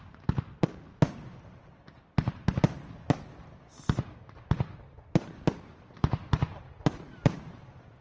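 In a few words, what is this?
fireworks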